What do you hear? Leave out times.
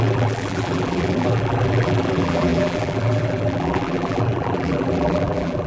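A 10-inch hot-rolling mill running with a steady, loud low hum from its roll stands and drives as a red-hot steel bar is rolled down to round. Brief high hisses come through now and then.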